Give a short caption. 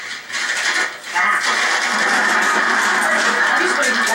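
Audio from a television programme: a voice says "ah".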